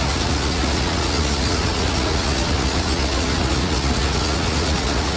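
Fish-processing machinery running steadily: an even mechanical noise over a low, constant hum.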